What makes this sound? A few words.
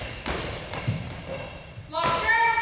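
goalball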